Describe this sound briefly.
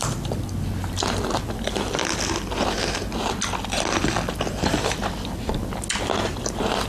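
Crisp, unripe green cherry plums (alycha) being bitten and chewed by two people, with irregular sharp crunches.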